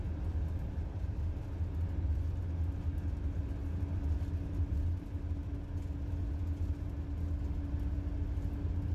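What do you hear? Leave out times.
Interior of a 2001 Orion V transit bus under way: its Detroit Diesel Series 50 EGR inline-four diesel engine runs with a steady low rumble.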